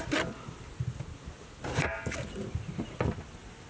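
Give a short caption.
Knife cutting raw potatoes on a plastic cutting board: irregular sharp knocks as the blade meets the board.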